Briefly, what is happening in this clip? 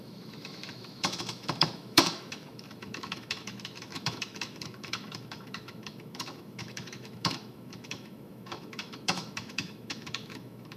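Typing on a computer keyboard in quick runs of keystrokes.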